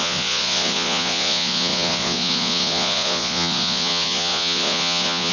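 Corded angle grinder rigged on a long pole as a grass trimmer, its motor running at a steady high speed with a constant whine while the spinning head cuts through grass.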